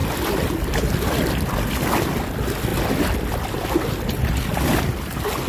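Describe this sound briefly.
Wind buffeting the microphone over the wash of a calm sea, a steady rumbling noise broken by frequent small crackles.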